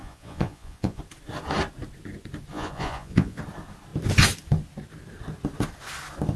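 Small linocut gouge cutting fine lines into a lino block: faint, irregular scratchy strokes, with one sharper click about four and a half seconds in.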